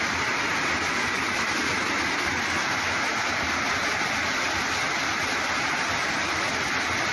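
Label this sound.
rain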